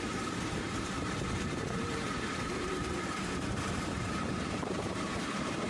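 Pedal-powered rail bike rolling along a railway track: steady running noise of its steel wheels on the rails, with a faint steady whine, mixed with wind buffeting the microphone.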